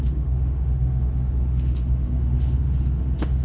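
A steady low hum with a few faint, sharp clicks spread through it.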